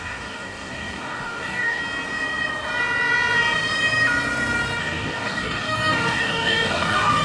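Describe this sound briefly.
Several Italian two-tone emergency sirens on a police escort convoy, sounding out of step with each other over passing vehicle engines.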